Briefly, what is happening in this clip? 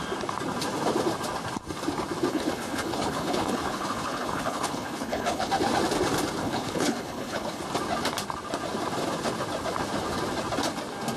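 Young Serbian highflyer pigeons cooing.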